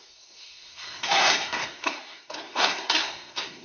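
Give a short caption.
Loose sheet-steel truck bed floor panel being handled and lined up by hand: metal clattering and scraping in about four short bursts.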